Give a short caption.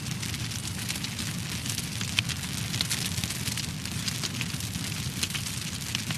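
Fire burning, with frequent sharp crackles and pops over a steady low rumble.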